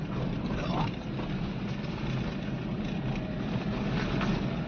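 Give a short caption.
Inside the cabin of a Renault Triber driving along a narrow paved road: steady engine and tyre rumble.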